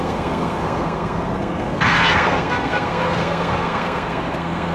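Steady road noise of a car travelling on a highway, with a low engine hum and a brief louder swell about two seconds in.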